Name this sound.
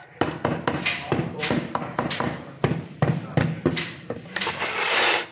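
rubber mallet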